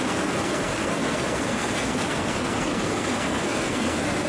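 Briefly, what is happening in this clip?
Rushing river water pouring over a low weir.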